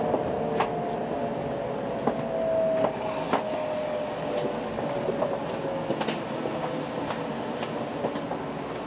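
Running noise heard inside a JR Kyushu N700 series 8000 Shinkansen car as the train moves slowly through the station, with a steady tone that slowly falls in pitch and scattered sharp clicks from the wheels on the track.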